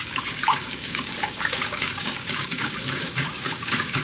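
Whisk beating cream and egg yolks in a ceramic bowl: quick, wet sloshing with many fast light ticks as the whisk strikes the bowl.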